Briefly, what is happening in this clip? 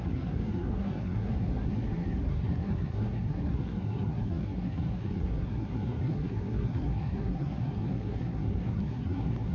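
Steady, loud cabin rumble of a Boeing 777-300ER on final approach with its landing gear down: engine and airflow noise heard from inside the cabin, with a faint steady hum above it.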